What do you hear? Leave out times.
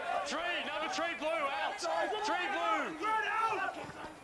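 Several men's voices shouting over one another in short calls, as rugby players do around a driving maul, with a few brief sharp clicks.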